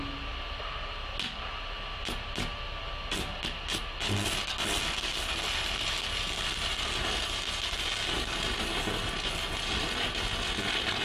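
Stick (MMA) welding arc from a 4 mm electrode at 200 amps. A few sharp cracks come as the electrode is struck against the steel. About four seconds in the arc catches and runs as a steady crackling hiss, getting louder toward the end and dipping off abruptly at the very end.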